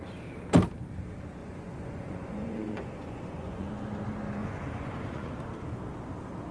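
A car door, a 1989 Ford Taurus's, slammed shut once about a second in, heard from inside the cabin, followed by a steady background hiss.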